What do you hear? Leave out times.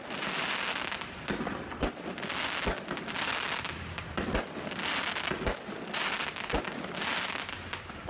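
Aerial fireworks bursting overhead: a long run of sharp bangs in quick succession, with crackling between them.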